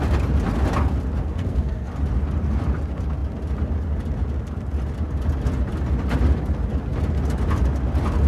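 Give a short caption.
Car driving.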